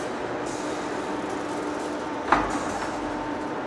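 Heavy-duty face lathe running steadily with a low hum, with one sharp knock about two and a half seconds in.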